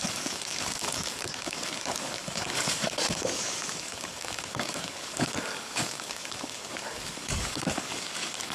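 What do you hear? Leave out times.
Footsteps through forest undergrowth: irregular snaps and crackles of twigs and leaf litter underfoot.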